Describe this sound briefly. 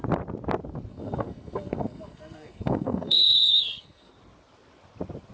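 Wind buffeting the microphone in gusts over choppy sea water.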